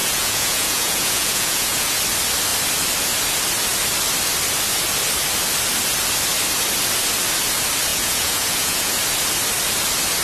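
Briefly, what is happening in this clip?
Steady, even hiss of an untuned television's static, with no break or change.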